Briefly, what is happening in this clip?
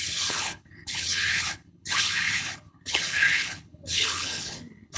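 Buffalo being hand-milked.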